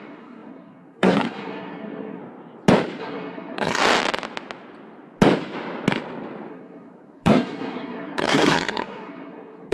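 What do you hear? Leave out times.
Bravo Fireworks 'O.B.M.' 500-gram aerial cake firing its 16 shots in sequence.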